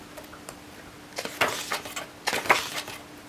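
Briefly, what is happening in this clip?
Thick pages of a large photo book being turned one by one by hand.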